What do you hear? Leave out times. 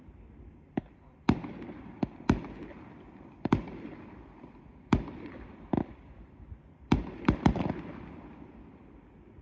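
Fireworks display.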